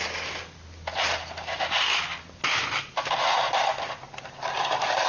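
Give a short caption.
Plastic construction-set pieces of a Technic-style build being handled and fitted together: rustling and rummaging through loose parts with irregular clicks and snaps in bursts.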